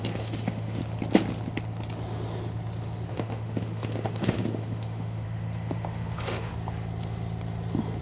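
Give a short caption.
Hands teasing apart the root ball of a potted wisteria: irregular crackling and crumbling of roots and potting soil, over a steady low hum.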